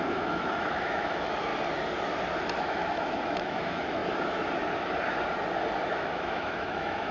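Airbus A321-211's twin CFM56-5B jet engines as the airliner rolls along the runway after landing: a steady roar with a faint whine held at one pitch.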